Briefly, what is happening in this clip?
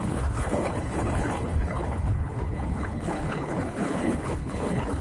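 Wind buffeting the microphone and road noise from a Harley-Davidson LiveWire electric motorcycle riding at street speed: a steady, rumbling rush with a faint high, thin tone.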